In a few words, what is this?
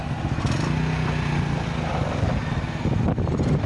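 motorcycle engine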